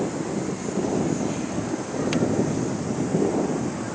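Wind buffeting the microphone, in an uneven, gusting rumble, over a steady high hiss. A single faint click comes a little past two seconds in.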